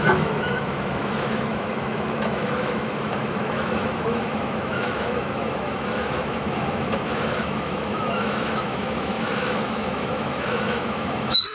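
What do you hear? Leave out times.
1½-inch-scale live steam locomotive creeping slowly onto a turntable: a steady low rumble and hiss.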